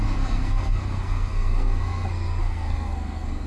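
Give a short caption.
Can-Am ATV engine running steadily while riding along a gravel trail.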